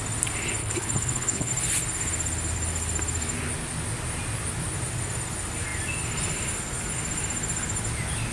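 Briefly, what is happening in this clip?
Insects trilling steadily at a very high pitch.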